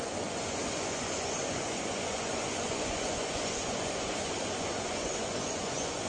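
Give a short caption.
Steady outdoor hiss of open-air ambience, even throughout with no distinct events.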